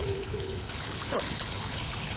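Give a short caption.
Steady patter of rain on a pond, with small birds chirping at times.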